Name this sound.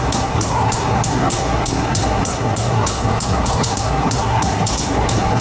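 train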